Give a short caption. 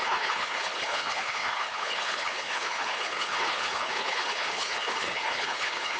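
Iron castings' gates, runners and sprue tumbling inside a Didion rotary sprue crusher's turning drum: a steady, dense metallic clatter as the pieces knock against each other and the drum. The tumbling is what crushes the core butts and cleans the sand off the iron.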